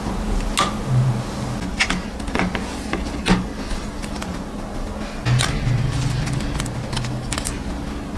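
Scattered faint clicks from the plastic frame and circuit board of a Nokia Lumia 620 phone as they are pried and separated with a plastic pry tool, several sharp ticks a second or more apart.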